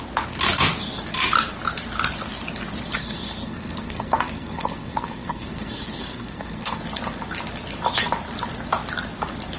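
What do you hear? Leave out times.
Two small dogs eating kibble from stainless-steel bowls: faint chewing and crunching.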